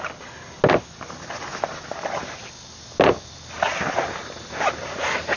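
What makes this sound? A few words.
handled parts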